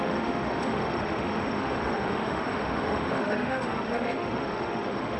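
Loud, steady machinery noise of a ship's engine room with a low drone underneath, starting abruptly. Faint voices are heard under it about two-thirds of the way in.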